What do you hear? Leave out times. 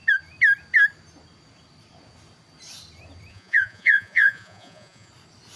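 Kaso-kaso songbird singing.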